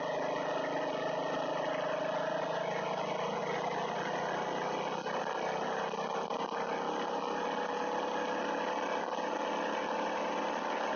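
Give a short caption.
Small single-cylinder engine of a motorized bicycle running under way.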